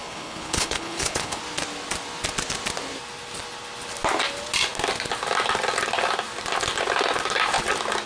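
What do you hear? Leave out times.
Fast-forwarded workshop handwork on a fiberglass layup: quick clicking snips of scissors cutting chopped-strand fiberglass mat.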